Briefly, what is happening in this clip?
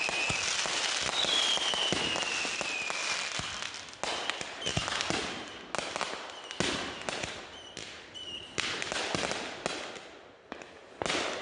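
Consumer fireworks grand finale: cakes firing a continuous volley of launch thumps, bangs and crackling bursts.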